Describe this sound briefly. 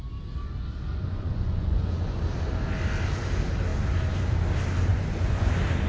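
Jet airliner cabin noise heard from a window seat over the wing.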